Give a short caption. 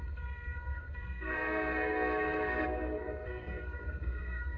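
Diesel locomotive horn on an MBTA HSP46 sounding the grade-crossing signal: two long blasts, a short one, and a final long one, warning of the crossing ahead. A crossing bell rings steadily underneath while the locomotive's low rumble grows as it approaches.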